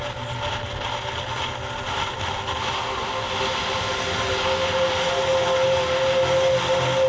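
Yamaha MT-03's parallel-twin engine running at highway speed, with wind rushing over the camera microphone. The sound grows louder over the second half as the motorcycle speeds up.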